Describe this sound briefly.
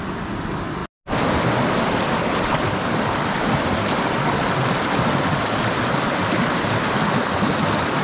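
Rocky trout stream rushing over stones and through a riffle, a steady rush of water.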